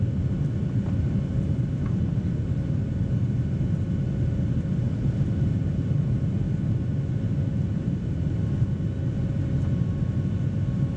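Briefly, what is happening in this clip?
Boeing 737 Next Generation's CFM56-7B turbofan engines at high thrust during takeoff and initial climb, heard from inside the cabin over the wing. A steady, loud rumble carries a few faint, steady whining tones.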